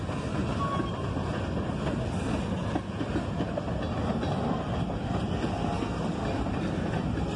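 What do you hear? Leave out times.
Freight train cars rolling past close by: tank cars, covered hoppers and steel coil cars, their wheels running over the rails in a steady, unbroken noise.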